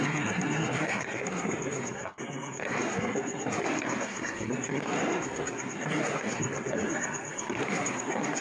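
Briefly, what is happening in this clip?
Diwali firecrackers and fireworks going off continuously, a dense crackle of many overlapping pops and bangs with no break.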